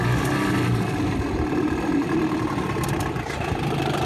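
1994 Evinrude 4 hp Deluxe two-cylinder two-stroke outboard running steadily at idle, freshly started.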